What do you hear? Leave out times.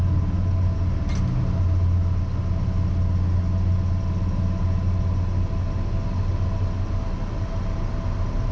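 Car engine idling while stopped, heard from inside the car, with a steady whine over the low engine hum.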